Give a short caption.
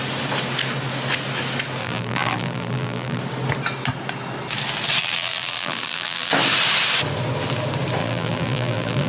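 Kitchen food-prep sounds: crackling and clicking over a steady hum.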